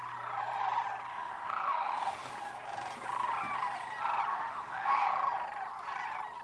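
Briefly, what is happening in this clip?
A large flock of sandhill cranes calling all together, many overlapping rattling calls that swell and ebb without a break.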